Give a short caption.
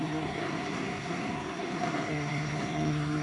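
Vacuum motor of rug-cleaning equipment running steadily, a constant hum with an airy rush over it.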